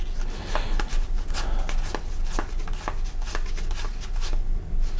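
1993 Topps baseball trading cards thumbed through by hand, each card slid off the stack with a light papery click, a few irregular clicks each second.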